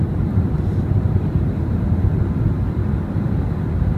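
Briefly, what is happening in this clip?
Steady low rumble of a car cruising on a freeway: tyre and engine noise heard from inside the cabin.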